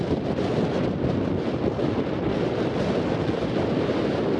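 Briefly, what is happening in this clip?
Wind blowing across the camera microphone: a steady, loud noise with no breaks.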